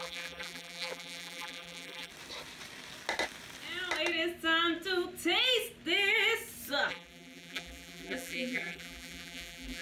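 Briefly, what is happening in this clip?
Quinoa and vegetable stir fry sizzling in an oiled skillet as it is stirred, a steady frying hiss.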